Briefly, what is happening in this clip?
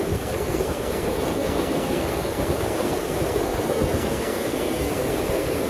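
Small mountain river rushing over boulders and rapids: a steady, even rush of water.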